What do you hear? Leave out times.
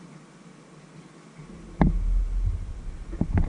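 Refrigerator door being handled and swung open close to the microphone: a run of knocks and bumps over low rumbling.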